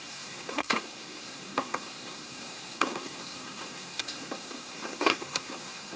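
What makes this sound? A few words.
woodworking tools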